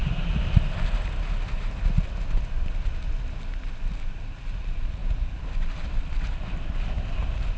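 Wind buffeting the microphone while moving along an outdoor path: a low, irregular rumble with a fainter hiss above it.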